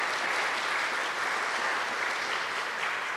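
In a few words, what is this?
applause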